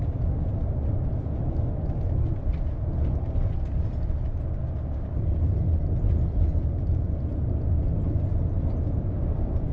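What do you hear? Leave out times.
Cabin noise inside a Winnebago Journey 37H diesel pusher motorhome under way on a rough road: a steady low rumble of engine and road, with frequent rattles and clicks from the coach.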